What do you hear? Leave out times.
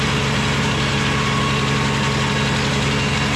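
Vintage Frick circular sawmill running loud and steady, its large carbide-tipped circular blade sawing through a basswood log.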